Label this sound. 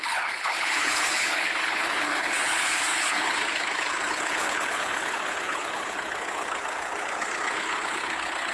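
tractor engine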